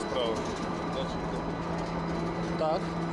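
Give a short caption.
Chairlift drive machinery at the boarding station running with a steady low hum, with brief voices over it.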